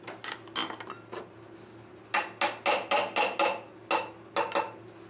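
Sharp metal-on-metal taps with a brief ring, from a tool knocking on steel parts of a Mercedes M110 engine's bottom end during teardown. A few scattered taps come first, then a quick run of about seven in the middle, then a few more.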